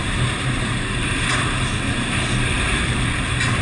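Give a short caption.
Freight train of autorack cars rolling past, a steady rumble of steel wheels on rail with a few faint clicks.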